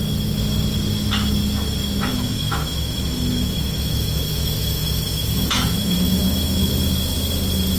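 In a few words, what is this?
machinery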